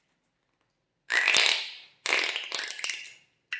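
Slime and air being squeezed out through the neck of a slime-filled rubber balloon, spluttering wetly in three bursts, the last one short.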